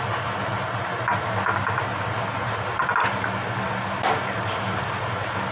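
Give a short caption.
Light metallic taps and clinks of a metal scoop against a metal madeleine pan as flour is dusted into it, coming in small clusters, with a steady low hum underneath.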